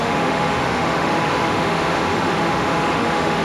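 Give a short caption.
Electric motor and propeller of a 1 m FPV flying wing in flight, picked up by its onboard camera: a steady whine of several held tones that does not change pitch, over heavy wind rush.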